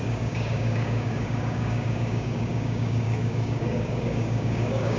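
Steady low mechanical hum of an airport terminal's background, with a faint voice in the distance near the end.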